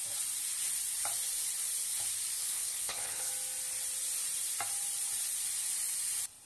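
Ground beef frying and sizzling in a pan while a wooden spoon stirs it, knocking against the pan a few times. The sizzling cuts off suddenly about a second before the end.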